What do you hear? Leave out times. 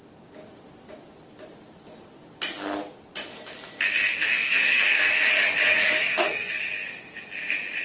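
High-voltage arc from a microwave oven transformer's roughly 2000-volt output, burning across a display circuit board.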